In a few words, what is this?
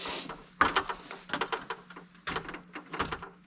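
cordless drill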